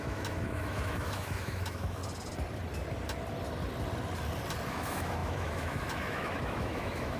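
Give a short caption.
Road traffic: a steady run of cars and vans driving past.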